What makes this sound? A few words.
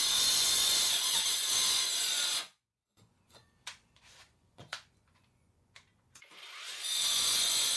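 angle grinder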